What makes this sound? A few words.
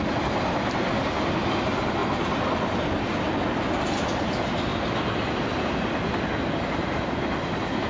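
freight train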